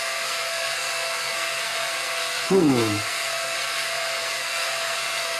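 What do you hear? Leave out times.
Computer cooling fans running steadily, a hiss with a thin steady whine.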